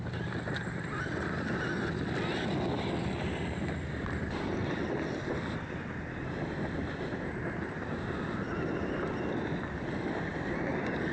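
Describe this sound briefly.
Traxxas E-Maxx electric RC monster truck driving over gravel: the motor whines and the tyres crunch on loose stones, swelling and fading several times as the truck speeds up and turns.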